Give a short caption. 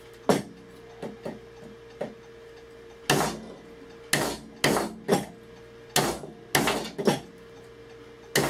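Hammer striking a mortise chisel, chopping a mortise into wood.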